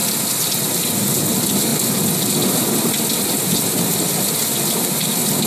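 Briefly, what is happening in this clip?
Heavy rain falling steadily in a thunderstorm.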